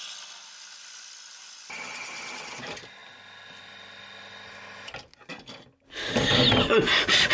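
Bench drill press running steadily and faintly, its 12mm metal-cutting twist bit boring through a metal sprocket and throwing off curling swarf. The machine sound fades lower about three seconds in. Near the end a much louder, uneven noise with sharp clicks comes in.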